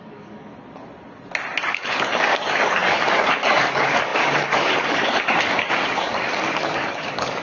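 Audience of schoolchildren applauding, breaking out suddenly about a second in as dense, steady clapping after a quiet start.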